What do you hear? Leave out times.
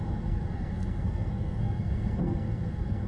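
A sushi knife tapping on a bamboo cutting board.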